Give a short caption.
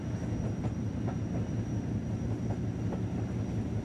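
The 16-cylinder Ruston Paxman diesel engine of Class 56 locomotive 56006 runs under power with a deep throb and a steady high-pitched whine, heard from a carriage window behind the locomotive, with wheels clicking over rail joints.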